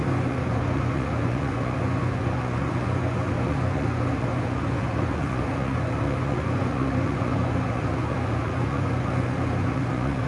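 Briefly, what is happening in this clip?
Steady low hum with a faint hiss over it: the room's background noise, unchanging.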